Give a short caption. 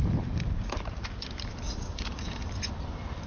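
Steady low rumble of road traffic, with many small sharp clicks and ticks from handling a pole fishing rod and its line close to the microphone.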